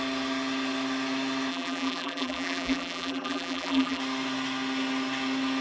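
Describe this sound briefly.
Henry vacuum cleaner running steadily, a constant motor hum with a strong held tone.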